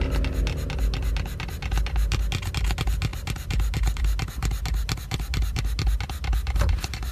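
Pomeranian panting in quick, even rasping breaths, over the low rumble of a car.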